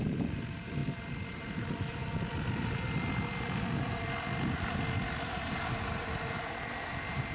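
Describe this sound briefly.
Radio-controlled scale helicopter on Hirobo Sceadu mechanics flying at high rotor speed.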